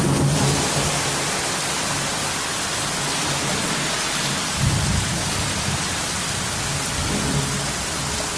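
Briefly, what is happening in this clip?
Heavy rain pouring onto a road and pavement, with thunder.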